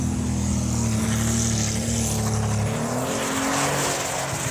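Tractor-pull tractor's engine running flat out under load as it drags the weight sled, a steady engine note that rises a little in pitch. About three seconds in the sound switches abruptly to a harsher, noisier engine sound from another pulling tractor.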